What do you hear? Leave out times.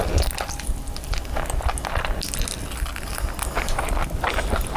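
Close-miked eating sounds: a person biting and chewing meat off a curry-coated bone, a steady run of small clicks and crunches.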